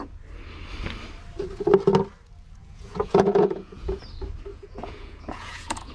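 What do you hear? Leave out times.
Irregular knocks, clicks and clatter, like tools and materials being handled on a workbench, over a low steady hum.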